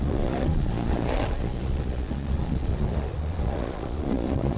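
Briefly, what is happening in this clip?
Wind buffeting an action camera's microphone during a fast downhill run on a groomed ski slope, a loud steady rush with short surges. Underneath is the hiss and scrape of the rider sliding over packed snow.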